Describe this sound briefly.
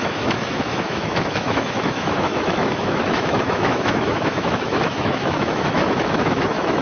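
Steady, loud wind rush on the microphone of a moving vehicle, over the running engines of motorbikes and three-wheelers travelling together.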